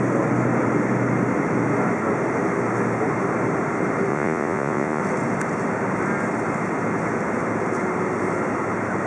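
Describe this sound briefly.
Boeing 777-200 cabin noise while taxiing: a steady rush from the GE90 engines at low taxi thrust, heard through the fuselage.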